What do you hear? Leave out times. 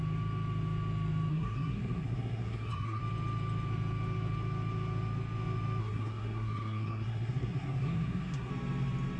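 Tractor diesel engine running steadily under load, pulling a field cultivator through wet, muddy soil, with a steady high whine above the engine note.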